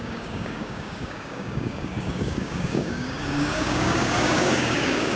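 A large vehicle, a bus, tram or train, drawing close and passing, its running noise growing louder with a rising whine over the last couple of seconds. The sound cuts off suddenly near the end.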